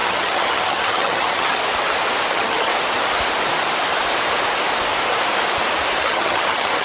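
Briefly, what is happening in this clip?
Steady, even rushing noise with no distinct events: an unbroken outdoor hiss that neither rises nor falls.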